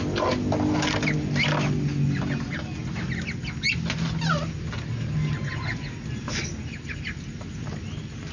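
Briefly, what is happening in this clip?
Ducklings feeding greedily on scattered grain, their bills pecking and clicking at the ground, with a few short peeps.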